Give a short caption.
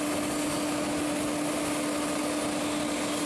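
JCB JS205 tracked excavator running close by, its diesel engine and hydraulics giving a loud, steady drone with a strong hum.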